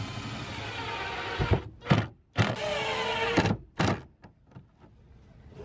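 Cordless driver running screws into the cedar cold frame's brackets: the motor whines steadily for about two seconds, then comes a short burst, a second longer run whose pitch shifts as the screw seats, and a last brief burst about four seconds in.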